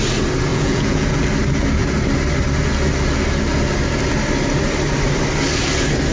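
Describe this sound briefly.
Mercedes-Benz Sprinter 519 CDI's V6 diesel engine idling steadily, heard from inside the cab.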